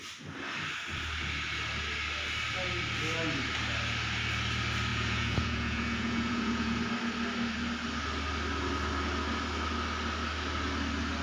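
A steady machine hiss with a low hum under it, starting about half a second in and running evenly, with a short laugh around three and a half seconds in.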